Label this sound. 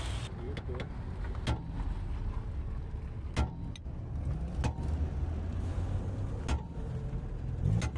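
hammer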